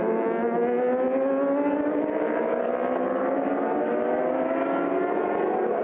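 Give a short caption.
A pack of endurance-racing superbikes accelerating out of a corner, several engines overlapping and rising slowly in pitch together.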